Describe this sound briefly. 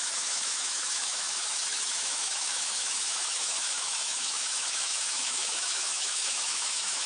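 Small waterfall splashing over rocks into a pool.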